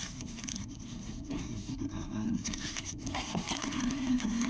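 A cardboard pasta box being handled and turned over in the hand, with one sharp tap about three and a half seconds in. A faint wavering tone runs underneath.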